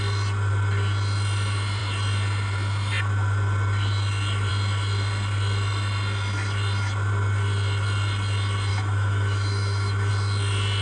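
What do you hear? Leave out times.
Hand lens edger's motor running with a steady hum while a plastic bifocal lens is pressed against its spinning grinding wheel, giving a rasping grind that swells and eases as the lens is worked on and off the wheel, with a few short sharp ticks. The lens edge is being ground down to fit a metal full-rim frame.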